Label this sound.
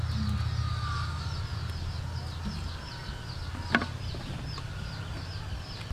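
chirping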